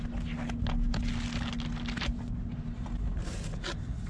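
Rustling and scraping of an owner's manual and its papers being handled, with a sharp click about a second in.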